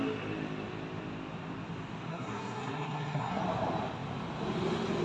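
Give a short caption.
Street traffic at an intersection, with motor scooters and cars passing.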